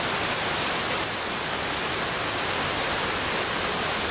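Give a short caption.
Heavy rain pouring down as a steady, even hiss.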